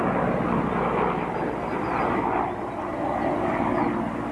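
Helicopter in flight: steady, loud rotor and engine noise with a fluttering beat from the blades.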